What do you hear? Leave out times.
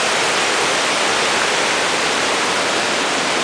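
Flowing creek water rushing steadily: an even, unbroken hiss.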